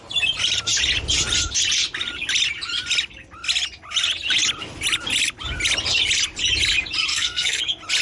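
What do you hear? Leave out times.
Budgerigars in a nest box giving rapid, high chirping calls with no break, the begging calls of chicks as their parents feed them.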